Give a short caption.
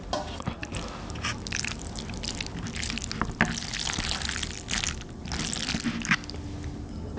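Wooden chopsticks mixing jajangmyeon noodles through thick black bean sauce in a plastic bowl.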